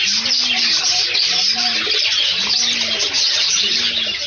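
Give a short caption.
A flock of budgerigars chattering and warbling without pause.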